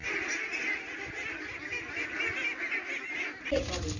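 A large flock of domestic ducks calling all together, a dense continuous chatter of overlapping quacks that stops suddenly near the end.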